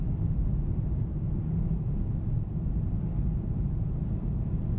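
Steady low rumble of engine and airflow noise inside the cabin of a Boeing 777-300 descending on approach, with a faint thin high tone running under it.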